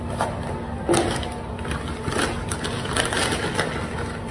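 Irregular rustling and clicking of fast-food packaging being handled, with the sharpest crinkle about a second in.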